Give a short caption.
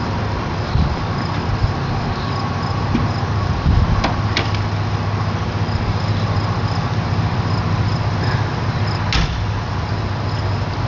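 A few sharp metallic knocks and clanks.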